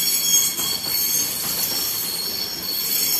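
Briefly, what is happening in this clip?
CrossCountry Voyager diesel multiple unit passing close by, its underfloor diesel engines running.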